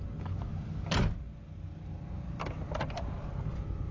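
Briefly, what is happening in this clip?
A steady low rumble.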